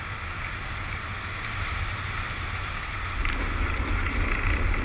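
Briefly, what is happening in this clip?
Snowboard sliding over snow: a steady scraping hiss of the board on the slope, with low wind rumble on the microphone.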